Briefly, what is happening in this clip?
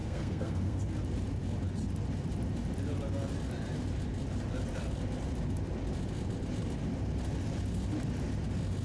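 Steady running rumble of an express train's passenger coach heard from inside the coach, with a constant low hum under it.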